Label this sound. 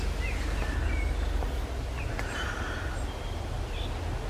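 bird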